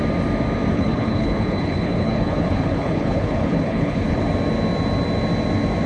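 Blown film extrusion line running: a steady machine drone with a few constant whines held over it, one of them high-pitched.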